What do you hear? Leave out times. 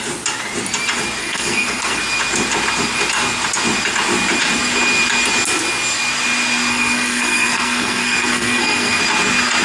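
Ratchet wrench clicking in short irregular runs, with metal clinks, as the mounting bolts of a C3 Corvette front brake caliper are backed out.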